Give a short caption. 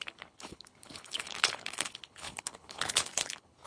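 Flaky, textured slime squeezed and kneaded by hand, giving dense crackling and crinkling in about four waves of squeezing.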